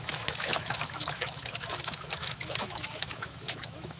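A net full of live fish being handled: a rapid, irregular patter of small slaps, splashes and drips as the fish wriggle in the wet mesh, over a low steady hum.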